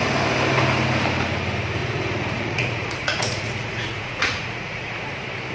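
A plastic packet of copier developer powder being handled, with a few short crinkles and clicks, the sharpest about two-thirds of the way through, over a steady background hum.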